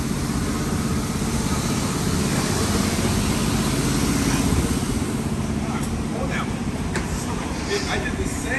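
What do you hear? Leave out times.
Street traffic noise.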